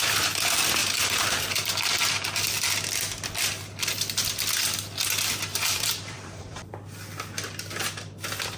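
Baking parchment paper crinkling and crackling as it is handled on a baking tray, then softer cloth rustles as a cotton tea towel is laid over the dough; the rustling thins out and stops near the end.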